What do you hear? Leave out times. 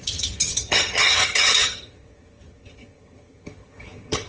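Kitchen clinks and clatter of a spoon and a small vanilla bottle being handled and set down.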